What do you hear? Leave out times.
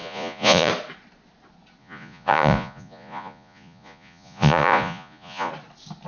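Handling noise from unboxing: cardboard boxes and a small plastic indoor security camera being picked up, turned over and set down on a table. It comes as five or six separate bursts of rustling and knocking.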